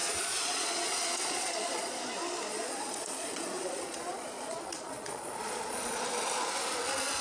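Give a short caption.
Zip-line trolley whirring along a steel cable as a rider passes.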